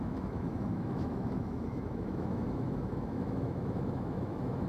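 Steady engine and tyre noise of a car driving along a country road, heard from inside the cabin.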